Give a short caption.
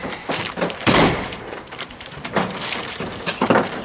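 Several separate knocks and thunks.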